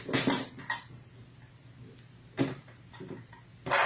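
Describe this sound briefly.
Handling sounds of a metal diamond jig bar and hook being worked with monofilament line: short clinks, taps and rubs in several clusters.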